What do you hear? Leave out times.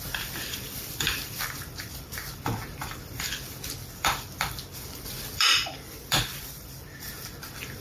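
A metal spoon stirring tuna and mayonnaise in a glass baking dish, clinking and scraping against the glass in irregular knocks.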